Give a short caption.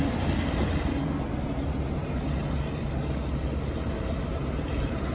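A steam locomotive and a diesel locomotive hauling passenger carriages pass close by: a loud, steady rumble of engines and wheels.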